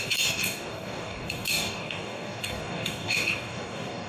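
Light metallic clicks and clinks of a long metric Allen key and screw against the steel-and-aluminium motor bracket, as the first bracket screw is started by hand into the servo motor and left loose. A few sharp ticks come close together at the start, then single ones about one and a half seconds in and again past three seconds, over a faint low hum.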